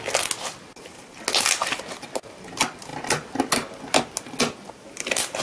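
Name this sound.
slime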